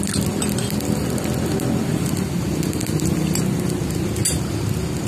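Small scattered clicks and soft rustles of food being handled and eaten, with one sharper click about four and a half seconds in, over a faint steady low background hum.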